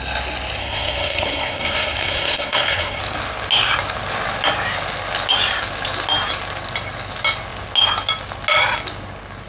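Grated potato and vegetable mixture sizzling in hot oil in a nonstick kadai as it is tipped in from a plate. About nine sharp clinks of a utensil on the plate and pan sound over the sizzle, which eases near the end.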